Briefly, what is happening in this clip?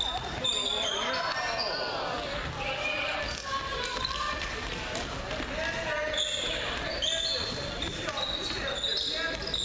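Basketball bouncing on a hardwood gym floor during play, with players and spectators calling out, echoing in a large hall.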